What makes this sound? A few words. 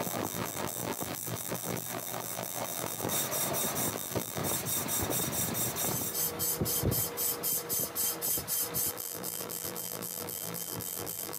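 metal filing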